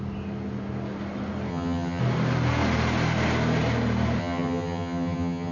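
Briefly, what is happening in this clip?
A small electric desk fan hums steadily as it runs.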